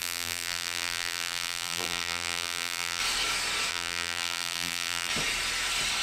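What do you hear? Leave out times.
Saddle-tank steam locomotive pulling a heritage train away.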